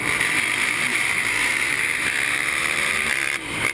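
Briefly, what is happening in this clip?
Racing quad (ATV) engine at full throttle, heard onboard, revving up and dropping back again and again as it accelerates and shifts, over a steady rush of wind and dirt noise.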